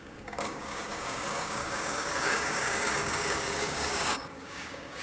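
Snap-off utility knife drawn through a sheet in one long continuous cut, slicing off a strip; the cutting noise starts about half a second in, holds steady for about four seconds and stops suddenly.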